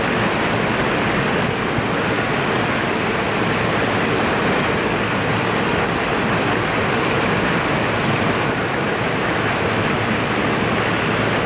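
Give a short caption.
Shallow river rushing over rock ledges and small cascades: a steady rush of water.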